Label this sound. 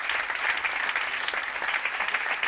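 applause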